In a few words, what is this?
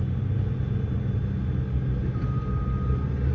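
backhoe loader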